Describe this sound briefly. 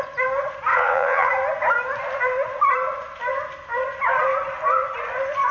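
A pack of Penn-Marydel foxhounds in full cry: many hounds baying at once, their voices overlapping into a continuous chorus, the sign that the pack is running a scent line.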